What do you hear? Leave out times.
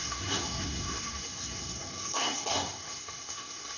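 A pot of rice, chicken and milky liquid bubbling on a gas burner.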